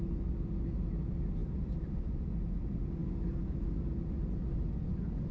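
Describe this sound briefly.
Airbus A320 cabin noise while taxiing, heard inside over the wing: the jet engines' steady low rumble with a steady hum above it.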